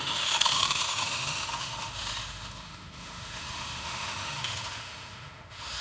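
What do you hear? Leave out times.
Small toy remote-control car driving across a concrete floor.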